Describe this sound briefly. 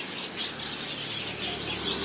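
Outdoor night ambience: a steady hiss with many short, high chirps.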